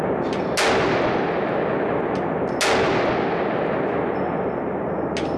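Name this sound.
pistol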